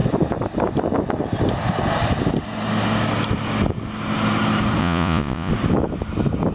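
Diesel engine of a Link-Belt 240LX long-reach excavator running under hydraulic load as the machine swings and works its boom. A ragged, rumbling noise throughout, with a steady low engine hum coming through plainly from about two and a half to five and a half seconds in.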